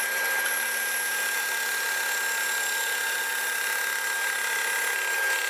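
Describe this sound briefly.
Small bandsaw running and cutting a thin wooden spatula blank along a curved line: a steady sawing noise with a high whine.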